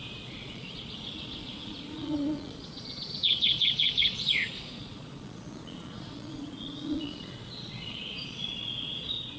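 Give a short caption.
A songbird singing.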